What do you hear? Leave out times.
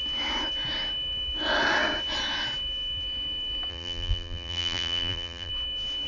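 A steady, high-pitched ringing tone holds throughout.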